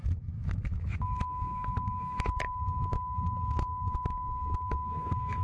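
Rumble and irregular sharp knocks of a small action camera being handled and bumped on a hard gym floor. A steady high beep tone starts about a second in and holds.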